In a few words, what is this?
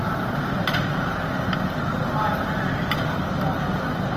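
room noise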